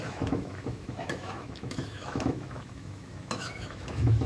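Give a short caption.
Metal spatula stirring and scraping through simmering bottle gourd and chicken curry in an iron karahi.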